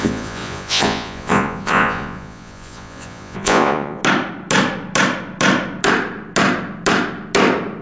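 Hammer driving a nail into wooden boards: a light tap, three blows, a short pause, then a steady run of about ten blows at roughly two a second, each one ringing briefly.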